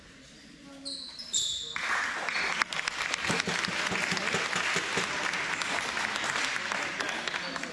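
Clapping and cheering break out suddenly about one and a half seconds in and keep going, with a basketball bouncing on the hardwood court in the middle of it.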